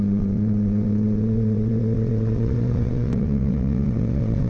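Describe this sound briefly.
Yamaha MT-09 three-cylinder engine through a Scorpion full exhaust system, ridden at speed.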